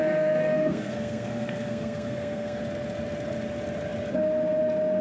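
CNC router's axis motors whining at one steady pitch as the machine moves a touch probe through an automatic probing cycle at maximum feed rate. The whine drops in level about a second in and comes back louder near the end.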